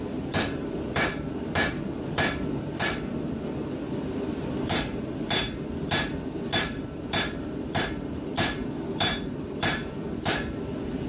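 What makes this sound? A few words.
hammer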